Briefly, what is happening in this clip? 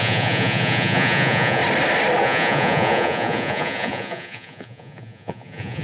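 Small propeller plane's engine running loudly as it takes off, a dense rumbling drone.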